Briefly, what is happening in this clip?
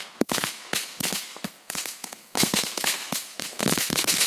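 Spark-throwing ground firework on pavement crackling.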